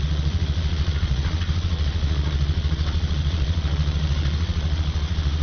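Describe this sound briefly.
Steady drone of a small motor vehicle's engine, heard from on board as it drives along a rain-soaked road, over an even hiss of rain and wet road noise.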